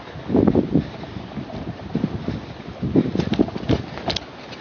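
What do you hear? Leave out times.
Off-road vehicle riding over a rough dirt trail, with steady wind noise on the microphone and irregular knocks and rattles as it jolts over bumps.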